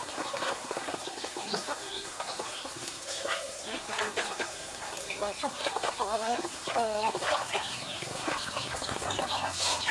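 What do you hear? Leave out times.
A flock of chickens clucking continuously as they forage, with many short calls overlapping.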